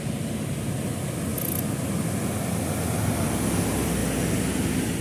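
Steady rumble of road traffic on a wet, flooded road: engines and tyres of passing vehicles, including a truck and a motorcycle.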